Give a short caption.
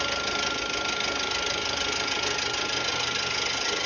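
End mill on a Rottler F90Y CNC machining center cutting the fire deck of an engine block around a water hole, using circular interpolation to prepare it for a water hole repair.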